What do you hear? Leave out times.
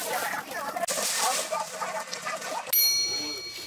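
Low, wavering chatter-like sounds.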